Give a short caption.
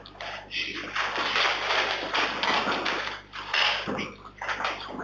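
Indistinct murmur of people talking quietly in a meeting room, mixed with irregular rustling and handling noises.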